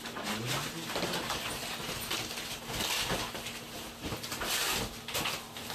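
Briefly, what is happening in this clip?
Plastic bag and packaging wrap crinkling and rustling in irregular bursts as a package is lifted out of a cardboard box and unwrapped by hand, with a few sharper crackles.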